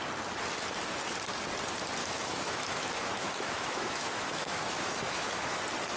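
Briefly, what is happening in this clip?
Steady rain falling, with many scattered sharp drop ticks close by over the even hiss.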